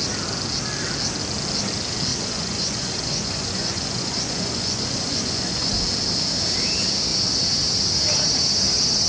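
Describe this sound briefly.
Cicadas singing.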